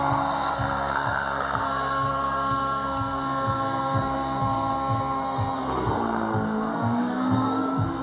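Raptor G4 nitro RC helicopter's two-stroke glow engine and rotors whining steadily in aerobatic flight. The pitch dips briefly about five and a half seconds in and rises back. A low throb repeats about twice a second underneath.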